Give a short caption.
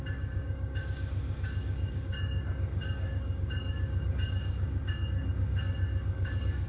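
Amtrak GE P42 diesel locomotive on the Vermonter approaching and passing close, its engine rumbling and growing louder as it nears.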